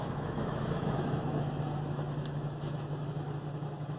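A steady low mechanical hum with a wash of noise over it, like an appliance or ventilation unit running, with a few faint ticks.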